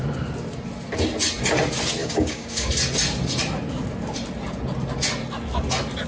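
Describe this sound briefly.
Jindo dogs panting at close range.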